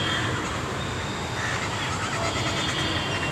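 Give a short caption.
Steady outdoor background noise, with faint high-pitched chirping calls coming and going.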